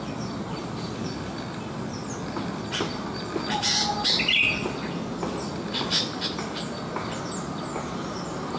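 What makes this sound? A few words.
bulbul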